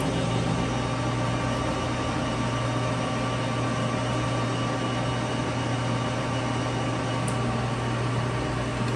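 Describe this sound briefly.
Clausing-Metosa 1340S 13x40 gap-bed lathe running with its spindle under power and the lead screw engaged to drive the carriage through the half nut for threading: a steady gear-driven hum with several steady tones layered over a strong low drone.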